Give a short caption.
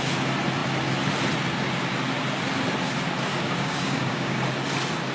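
A boat's engine running with a steady hum, under a constant rush of wind and water noise.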